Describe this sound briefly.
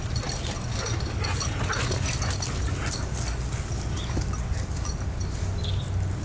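Several dogs playing together on a lawn.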